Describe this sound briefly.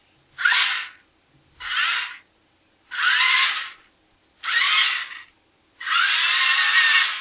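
The two small geared DC motors of a 2WD robot car chassis whining in six short runs.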